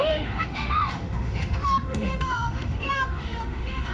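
Several high children's voices cheering and calling out over one another, as young softball players do from the dugout while a batter waits for the pitch.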